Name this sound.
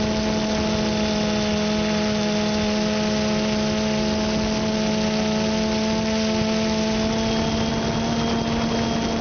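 drone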